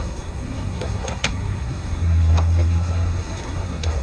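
Scattered light clicks and ticks of stiff insulated wires being bent and tucked inside an open breaker panel, over a steady low hum that swells for about a second near the middle.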